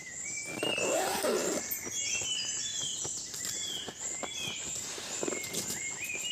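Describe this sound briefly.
Many birds calling back and forth in forest canopy: short notes stepping up in pitch, repeated over and over.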